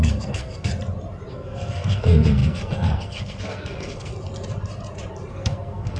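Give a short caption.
Utility-knife (cutter) blade scraping thick, hardened dead skin off a heel in repeated short, dry rasping strokes.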